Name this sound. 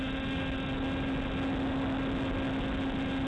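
model airplane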